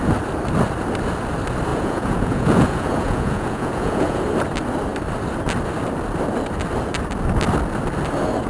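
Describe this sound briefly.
Wind buffeting the microphone while a horse gallops cross-country, its hoofbeats thudding in a loose, repeating stride rhythm under the rush, with scattered sharp clicks.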